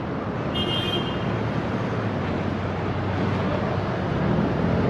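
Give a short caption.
Steady road-traffic noise on a busy city avenue.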